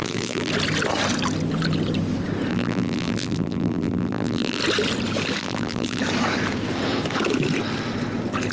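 Water sloshing against the side of a kayak, with several short splashes and knocks as a small catfish is unhooked by hand and dropped back into the river.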